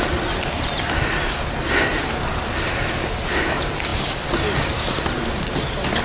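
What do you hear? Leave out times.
Footsteps walking on a paved path: scattered light knocks over a steady outdoor background hiss, with a few faint high chirps.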